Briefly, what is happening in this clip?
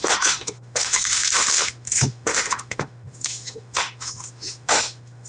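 Cardboard box of 2016-17 Upper Deck Ice hockey cards being opened and its foil card packs pulled out and handled.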